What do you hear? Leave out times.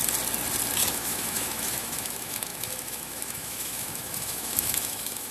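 Chicken thighs sizzling on the grates of a gas grill: a steady hiss with scattered small pops and crackles.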